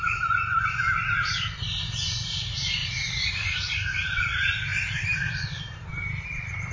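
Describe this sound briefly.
Many birds chirping and calling at once in a dawn chorus of overlapping short chirps and trills.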